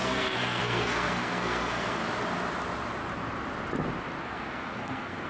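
Road traffic: a motor vehicle's engine running with a steady low tone that fades away over the first two seconds or so, over a constant rush of road noise, with one short knock about four seconds in.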